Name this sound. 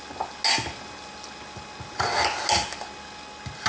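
cooking pot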